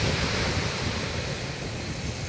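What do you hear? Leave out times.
Rough sea surf breaking and washing up a sandy beach among rocks: a continuous rush that swells and eases as each wave comes in. Wind rumbles on the microphone.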